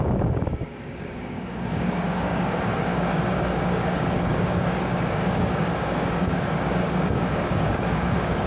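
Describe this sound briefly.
Boat's outboard motor running steadily under way, with wind buffeting the microphone.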